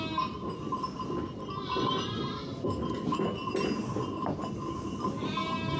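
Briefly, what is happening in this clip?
A flock of sheep bleating, about eight calls spread out, some overlapping. A faint steady high tone lies beneath them.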